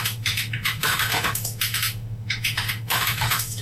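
Computer keyboard keys tapped in an irregular run of faint clicks, with a short pause about halfway through, as a number is typed into a CT workstation.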